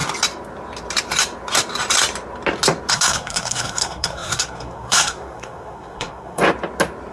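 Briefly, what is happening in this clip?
Small metal cake-decorating piping tips clicking and clinking against one another and the cutting mat as they are picked out by hand.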